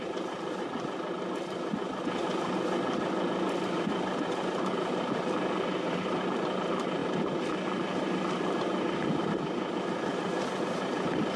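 A car engine idling steadily. It starts abruptly just after the beginning.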